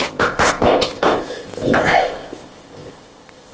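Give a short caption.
Kitchen bowls and utensils clattering as they are handled.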